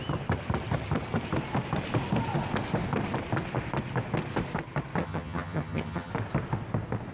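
Paso fino horse's hooves striking a wooden sounding board in a rapid, even run of sharp knocks, about six a second, as it performs its fast four-beat gait. The hoofbeats stop shortly before the end as the horse steps off the board.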